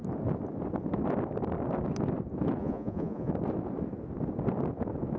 ул. Крымский Вал, строение, Москва, Россия - Moscow river
On the Bank of the Moscow river. It's snowing and the wind is blowing. Winter. Evening.
Центральный федеральный округ, Россия, 4 February